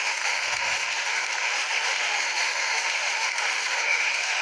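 A crowd applauding steadily, with a few high cheers near the start and end.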